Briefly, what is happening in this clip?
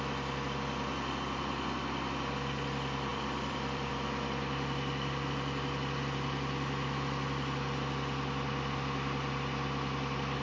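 Truck engine running steadily at a constant speed, driving the hydraulics of a Sangdo SC716M truck-mounted crane while its boom is lowered.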